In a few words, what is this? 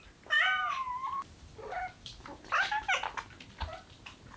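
cat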